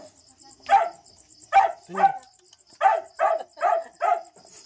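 Small dog barking in a run of short barks, about seven of them, spread over four seconds.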